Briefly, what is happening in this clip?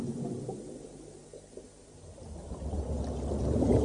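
Underwater ambient soundtrack of the sensory system's ocean video.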